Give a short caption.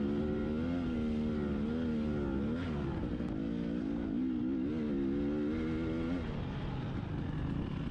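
Single-cylinder two-stroke engine of a Husqvarna TX300i dirt bike under way on a trail, its pitch rising and falling as the throttle is worked.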